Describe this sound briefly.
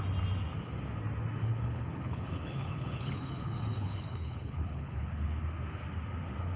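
Busy street ambience: a steady rumble of road traffic and vehicle engines.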